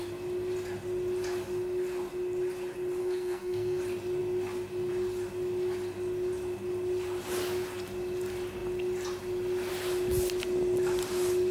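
Gorenje WNHEI washing machine giving a steady, unchanging high-pitched hum, with faint regular knocks underneath and a few sharper clicks about nine and a half seconds in.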